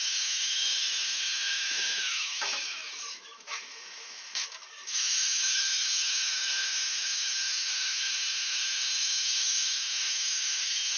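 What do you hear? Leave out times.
Straight die grinder with a brush attachment running at a steady high whine, cleaning a Volkswagen 1.9 aluminium cylinder head before welding.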